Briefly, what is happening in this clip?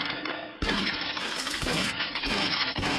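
Loud, sustained automatic rifle fire: rapid bursts of shots following one another with only brief pauses.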